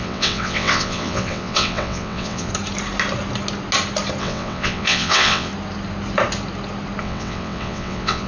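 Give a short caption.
A wooden spoon stirs a thick potato-and-mutton curry in an aluminium pressure-cooker pot, knocking and scraping against the pot's side at irregular moments.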